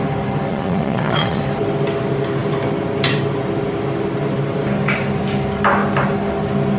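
A steady electrical hum with a few sharp clicks and knocks as parts of the CNC router are handled; the loudest knock comes about five and a half seconds in. Just before the end a high steady whine starts up.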